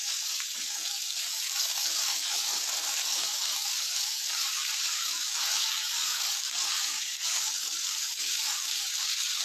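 Chopped onion and ginger-garlic paste frying in hot oil in a kadhai, a steady sizzle, with a wooden spatula stirring and scraping through it.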